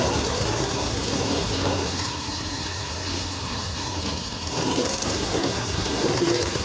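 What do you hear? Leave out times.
Farm tractor's diesel engine running while it powers the hydraulic tipper of a trolley, raising the bed to dump a load of soil, with a few sharp knocks along the way.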